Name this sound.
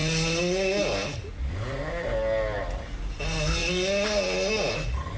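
voice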